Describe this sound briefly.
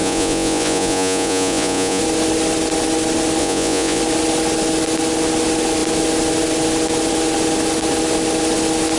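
Small helicopter in low, slow flight, heard from the cockpit: a steady hiss of rotor and engine noise with a constant hum of several even tones, unchanging throughout.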